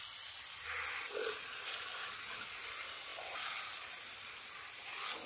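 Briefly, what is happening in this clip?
Steady hiss of a thin jet of water spraying onto a mud-covered plastic toy excavator, with uneven spattering as the water washes the mud off.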